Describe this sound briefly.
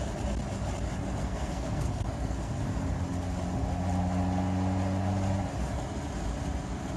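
Car engine and road noise heard from inside the cabin at highway speed.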